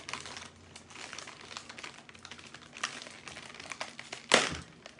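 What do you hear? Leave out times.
Plastic wrapper of a Chips Ahoy cookie package crinkling as it is handled and opened.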